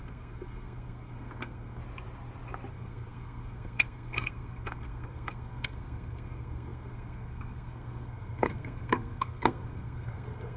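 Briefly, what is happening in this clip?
Metal pliers clicking and clinking as small hoses are worked off an engine's intake manifold. The sharp clicks come scattered and irregular, in a few quick clusters, over a steady low hum.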